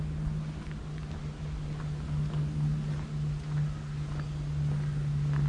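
A steady low hum from a motor, holding one pitch, over wind rumbling on the microphone, with a few faint short chirps in the second half.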